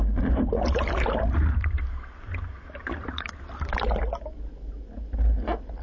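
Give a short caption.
Seawater sloshing and splashing around a surfboard as it is paddled through the surf, heard from a camera at the board's nose.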